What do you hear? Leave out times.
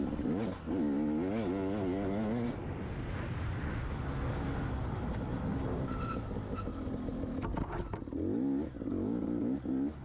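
Off-road enduro motorcycle ridden hard along a rough dirt trail. Its engine revs up and falls back again and again as the rider accelerates, shifts and brakes, with a few sharp knocks from the bike over the bumps.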